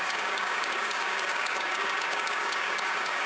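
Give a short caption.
A large crowd of parliamentarians and gallery spectators giving a standing ovation, many hands clapping together in a dense, steady applause. It sets in suddenly and holds at an even level.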